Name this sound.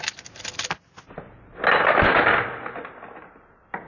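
shotgun loading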